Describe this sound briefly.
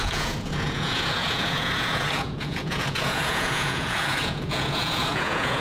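Scissors cutting through a large sheet of paper (a sink cutout template) in long continuous cuts, with the paper rustling, broken by a few short pauses.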